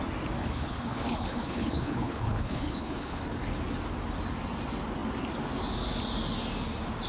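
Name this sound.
bird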